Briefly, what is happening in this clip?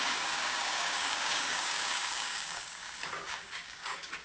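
Masala gravy sizzling in a steel kadhai.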